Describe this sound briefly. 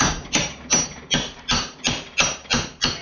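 Hammer striking a steel pin punch to drive a rivet pin out of a motorcycle drive chain clamped in a vise, breaking the chain.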